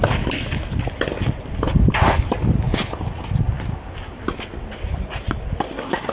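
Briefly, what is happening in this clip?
A tennis rally on a clay court: sharp pops of racket strings striking the ball at intervals, alternating between the near and far ends, over the scuff and shuffle of footsteps on clay.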